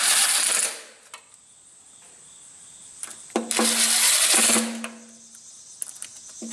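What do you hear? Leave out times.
Cordless impact driver hammering down engine oil pan bolts one after another.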